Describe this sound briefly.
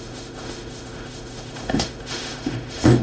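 Baseball cards being handled and sorted: sharp, spaced clicks and softer ticks as cards are flicked and knocked against the stack, about five loud ones, over a faint steady hum.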